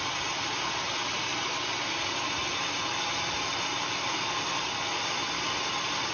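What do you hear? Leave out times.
Homemade band sawmill running, its blade cutting lengthwise through a teak log with a steady mechanical whir and hiss.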